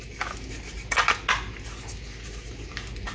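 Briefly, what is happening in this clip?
Hard plastic battery-pack parts of an AEG CX8 cordless vacuum being handled and worked into place: scattered clicks and knocks.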